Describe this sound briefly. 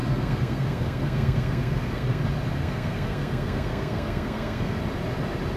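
Freight cars of a CSX train rolling steadily past at a grade crossing: a continuous noise of steel wheels on rail, strongest in the low range.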